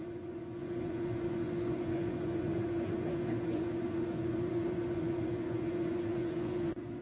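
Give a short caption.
Steady machine hum with one steady pitch, like a running appliance motor.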